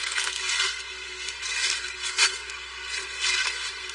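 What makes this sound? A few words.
plastic bag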